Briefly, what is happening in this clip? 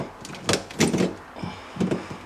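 Snips and hands working at a fridge's aluminium evaporator and its plastic-sheathed wiring: a string of small clicks and knocks.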